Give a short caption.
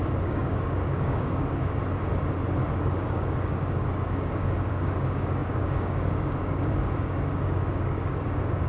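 Steady driving noise of a car at highway speed, heard from inside the car: tyre and road noise over a low engine hum.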